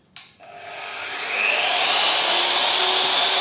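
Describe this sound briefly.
A few light handling clicks.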